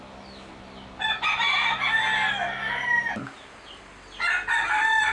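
A rooster crowing twice: a long crow about one and a half seconds in that ends on a falling note, then a shorter one about four and a half seconds in.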